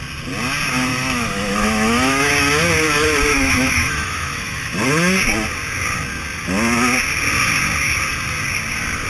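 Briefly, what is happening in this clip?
KTM 150 SX two-stroke motocross engine being ridden hard, its revs rising and falling over and over through throttle and gear changes.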